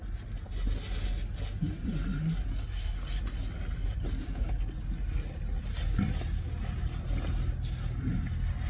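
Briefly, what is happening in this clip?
Steady low hum of a car cabin, with faint rustling of a paper napkin and soft chewing as two people eat sandwiches.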